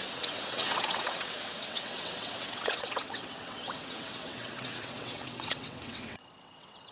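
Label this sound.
kayak paddle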